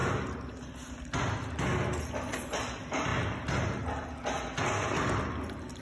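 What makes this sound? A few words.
hammer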